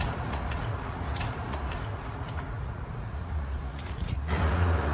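Ratchet wrench and socket tightening a spark plug into the cylinder head: scattered metallic clicks and rattles of the ratchet, over a steady low rumble.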